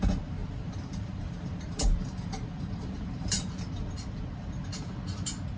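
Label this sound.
pot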